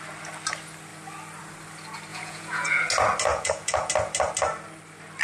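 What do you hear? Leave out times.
Wire-mesh spider skimmer knocking against the rim of a metal wok (karahi) of hot oil.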